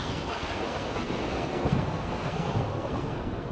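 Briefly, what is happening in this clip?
A small motorboat under way through choppy sea: wind buffeting the microphone and the rush of water from the hull and its wake.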